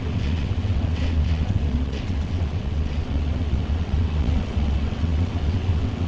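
City bus engine running with a steady low rumble, heard from inside the passenger cabin.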